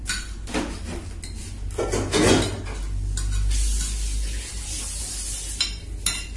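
Eating utensils clinking against dishes several times, the loudest clink about two and a half seconds in.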